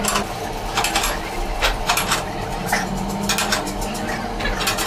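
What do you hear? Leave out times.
Metal clicking and clanking as the threaded screw clamps of a tyre spreader holding a truck tyre are cranked and adjusted, a fast irregular run of sharp clicks.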